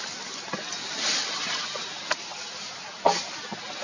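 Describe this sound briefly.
Macaque eating mango up close: wet smacking and chewing with a dense crackle of small clicks.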